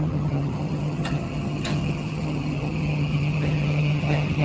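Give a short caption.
Shin-Keisei 8800 series electric train pulling away from the platform with a steady low hum from its motors.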